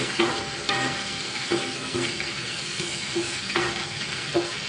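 Wooden spatula scraping and knocking against an aluminium wok while vegetables in chili paste are stirred over a steady sizzle. About a dozen irregular strokes, some leaving a brief ring from the wok.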